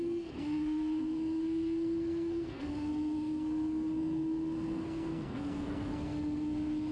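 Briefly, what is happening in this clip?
Yamaha Banshee ATV's twin-cylinder two-stroke engine accelerating hard up through the gears. Its pitch climbs in each gear and drops at each of several quick upshifts.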